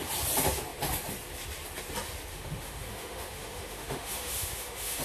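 Large cardboard TV carton being handled and opened: scattered knocks, scrapes and rustles, with the sharpest knock right at the start and another cluster about four and a half seconds in.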